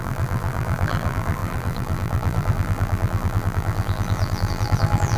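Small boat engine running steadily at low speed with a fast, even putter, pushing the wooden boat along calm water.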